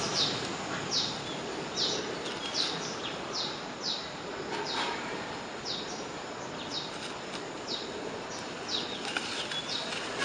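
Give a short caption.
Forest ambience.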